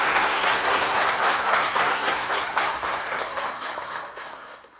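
Audience applauding: many people clapping, which fades away over the last two seconds.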